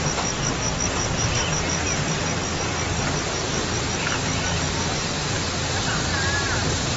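Outdoor ambience dominated by an insect's high chirp, evenly pulsed at about four a second, which stops about five seconds in. A few faint bird calls sound over a steady low background rumble.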